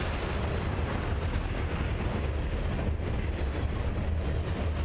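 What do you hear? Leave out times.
Flatcars of an Expressway intermodal train loaded with highway semi-trailers rolling past close by: the steady, low noise of steel wheels running on the rails.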